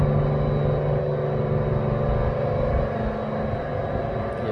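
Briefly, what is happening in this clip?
Bascule bridge drive machinery running with a steady low mechanical hum and fainter higher whining tones as the bridge leaf lowers.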